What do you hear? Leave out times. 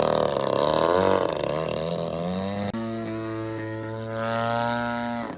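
Gasoline two-stroke engine and propeller of a large RC aerobatic plane (76 cc GP-76 turning a 24x9 prop) running through aerobatic flight, its pitch rising and falling with throttle and passes.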